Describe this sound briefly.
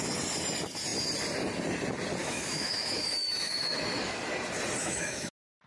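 Container wagons of a freight train rolling past close by: wheels rumbling and clattering on the rails, with a high wheel squeal that wavers in pitch.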